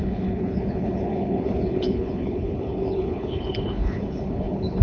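Wild birds chirping and calling from the riverside trees: scattered short, high chirps, with a low steady background rumble beneath them. A low thump near the end is the loudest moment.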